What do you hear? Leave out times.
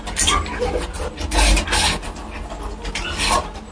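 Mouth eating sounds from someone chewing and slurping chow mein noodles, in several short bursts.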